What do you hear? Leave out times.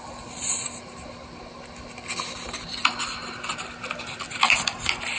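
Journal pages being turned and handled by hand: faint paper rustles and short flicks.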